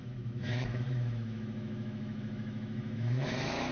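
Car engine running steadily, with a short rush about a second in and a rev that rises in pitch near the end.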